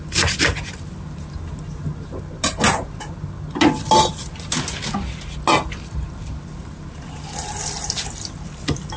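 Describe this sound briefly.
A kitchen knife chopping on a bamboo cutting board.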